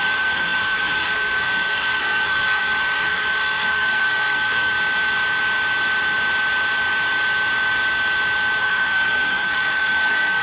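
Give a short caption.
CNC Shark HD4 router spindle running at a steady high-pitched whine while its V-bit engraves lettering into walnut.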